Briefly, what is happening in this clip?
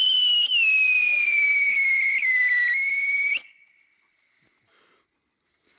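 Weco Höllenfeuerrad firework wheel spinning and whistling.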